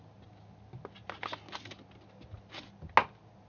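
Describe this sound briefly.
Plastic bag of dried berries crinkling as a cat noses at it: a few short crackles.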